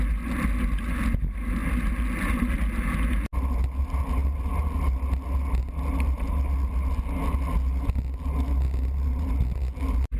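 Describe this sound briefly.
Steady, muffled rumble of wind and wet-road noise heard through a sealed waterproof camera housing on a racing bicycle moving at speed. Its texture changes abruptly a few times.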